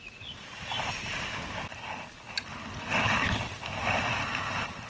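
A short splash about three seconds in as a caught sunfish goes into the lake water, amid rustling and light clicks of handling at the water's edge.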